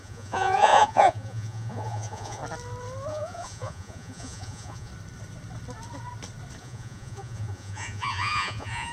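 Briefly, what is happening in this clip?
Backyard chicken flock: hens clucking with short rising and falling calls, and roosters crowing several times.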